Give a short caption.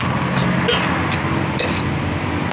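Flat screwdriver ticking and scraping against the steel oil pan seam as the pan is pried off the block, the old silicone sealant letting go: a handful of short, sharp clicks scattered over a steady low hum.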